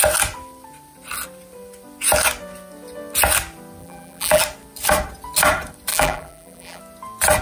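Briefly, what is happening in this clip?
Chef's knife chopping red bell pepper on a wooden cutting board.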